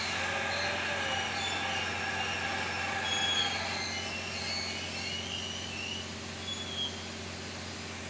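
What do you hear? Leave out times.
A long welded rail panel running over steel conveyor rollers, with high-pitched metallic squeals and screeches that come and go over a steady low machinery hum.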